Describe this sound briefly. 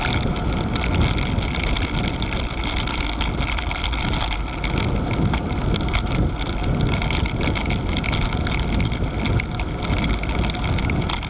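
Wind rumbling on an action camera's microphone while riding a road bicycle at speed, with steady road noise from the tyres on tarmac.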